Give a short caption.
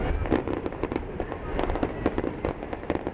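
Aerial fireworks bursting overhead in a rapid, continuous barrage: many bangs and crackles in quick succession, with deep booms underneath.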